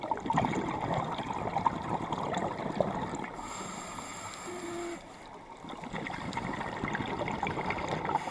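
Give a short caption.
Scuba diver breathing through a regulator underwater.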